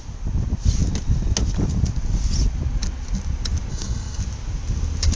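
Low outdoor street rumble with scattered light clicks and taps, and two sharper clicks, one about a second in and one near the end.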